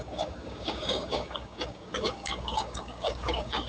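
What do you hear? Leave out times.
Close-miked eating sounds: chewing a mouthful of rice with fried tempe and sambal eaten by hand, with many small mouth clicks and smacks, and fingers rubbing and scraping food in a stone mortar.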